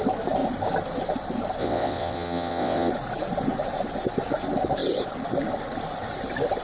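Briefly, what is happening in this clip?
A scuba diver breathing through a regulator, heard underwater.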